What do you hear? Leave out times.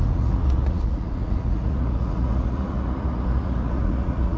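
A moving vehicle heard from inside its cabin: steady engine and road noise, a continuous low drone.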